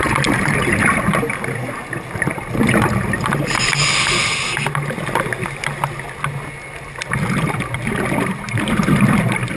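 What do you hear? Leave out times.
Scuba diver's exhaled regulator bubbles heard through an underwater camera housing.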